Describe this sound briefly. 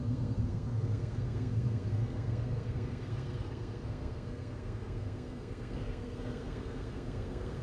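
Steady low rumble and hum of tunnel car wash machinery, heard from inside the car's cabin as the car rides the conveyor toward the exit.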